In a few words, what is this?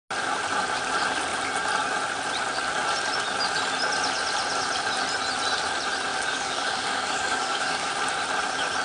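stream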